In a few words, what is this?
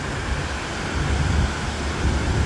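waterfall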